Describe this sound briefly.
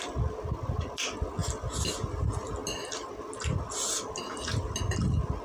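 Metal fork and spoon clinking and scraping on a ceramic plate as fried noodles are stirred and scooped, with many sharp clicks throughout.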